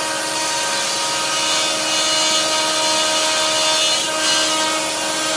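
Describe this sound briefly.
A CNC router's spindle whines steadily as it cuts through a plywood sheet, with its dust-extraction hose running.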